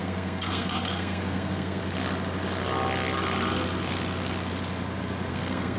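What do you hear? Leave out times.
Ventrac tractor's stump grinder attachment grinding down a stump at ground level, its cutter wheel biting in with grinding that rises and falls over the steady hum of the tractor's engine.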